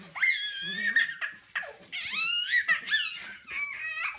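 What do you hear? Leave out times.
A puppy's high-pitched yips and whines mixed with a baby's squealing laughter.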